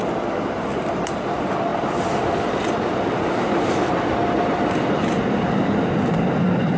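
Bus running, a steady rumble that grows a little louder toward the end, with a few sharp clicks.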